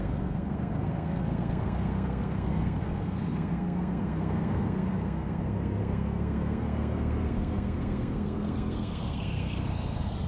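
Go-kart engine running steadily under load, heard from a camera mounted on the kart itself, with a rushing noise over it. Near the end a brief higher-pitched squeal comes in as the kart turns into a corner, likely the tyres sliding on the track surface.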